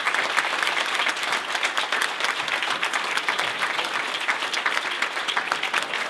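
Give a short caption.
A roomful of people applauding steadily, dense hand clapping with no break.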